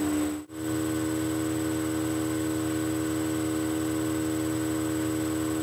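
Steady electrical hum made of several constant tones, the strongest a mid-low drone, with faint hiss underneath. It cuts out for an instant just under half a second in, then resumes unchanged.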